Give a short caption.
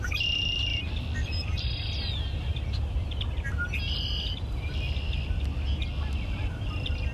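Geese honking again and again across open water, with other bird calls.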